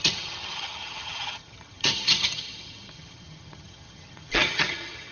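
Sharp clicks in three pairs about two and a half seconds apart, over a low steady hum.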